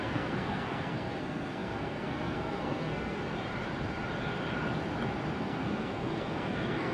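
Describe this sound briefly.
Airbus A330 jet engines after landing, during rollout and slowing on the runway: a steady jet noise.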